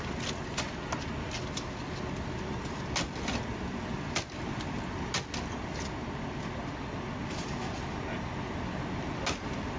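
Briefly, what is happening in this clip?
Irregular sharp knocks and clanks of a firefighter's hand tools prying apart a burned car's dashboard and steering column, over a steady low rumble.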